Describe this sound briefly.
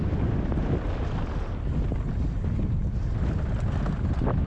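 Wind buffeting a camera microphone on a fast downhill mountain-bike run, a steady loud rumble.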